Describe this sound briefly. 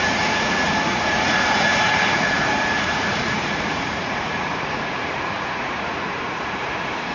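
Airbus A220-300 jet's Pratt & Whitney PW1500G geared turbofans.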